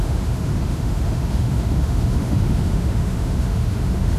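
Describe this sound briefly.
Thunderstorm heard from inside a moving car: a steady deep rumbling noise of rain and thunder.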